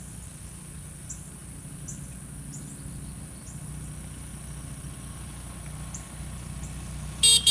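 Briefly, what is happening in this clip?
Small motor scooter running at low speed as it comes closer, its low engine hum slowly growing louder.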